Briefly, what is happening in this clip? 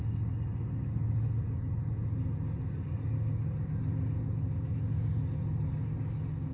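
Double-stack container freight train rolling past, a steady low rumble.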